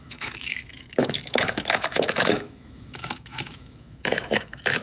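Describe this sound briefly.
Die-cast metal toy cars being pushed aside and handled on a tabletop, clinking against each other and sliding with irregular clicks, knocks and short scrapes.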